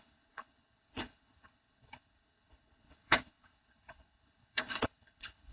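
Small kitchen knife slicing a chili pepper on a plastic cutting board: irregular sharp taps as the blade strikes the board, about one every half second to second, one much louder than the rest a little past the middle.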